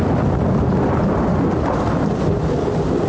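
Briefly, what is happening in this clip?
Thunderstorm: rain falling steadily while thunder rumbles.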